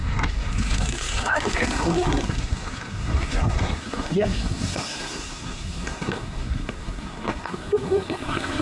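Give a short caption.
Mountain bike riding down a rough dirt trail.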